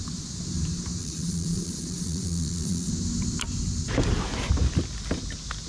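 Baitcasting reel being cranked on a retrieve, a steady low whir. About three and a half seconds in there is a sharp click, then a few knocks and bumps.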